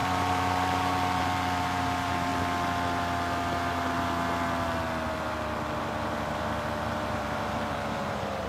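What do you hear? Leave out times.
Paramotor engine running steadily in flight.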